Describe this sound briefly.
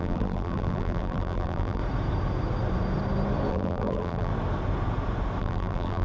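Highway traffic going by.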